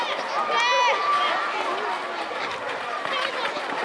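Voices calling out and shouting during a youth football game, with one loud, high-pitched shout about a second in.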